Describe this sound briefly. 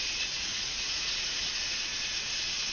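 K'NEX model roller coaster running, its motorised chain lift giving a steady whirring hiss.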